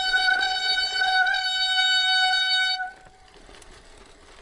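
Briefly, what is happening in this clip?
Bicycle brakes squealing under braking down a steep loose-gravel descent.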